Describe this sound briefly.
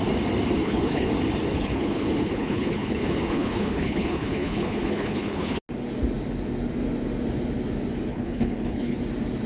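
A train running at a station platform.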